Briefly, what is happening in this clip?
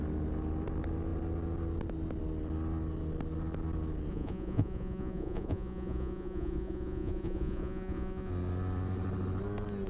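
Yamaha R15's 155 cc single-cylinder engine heard from the rider's seat while riding, its pitch rising and falling with the throttle and gear changes, over wind rush.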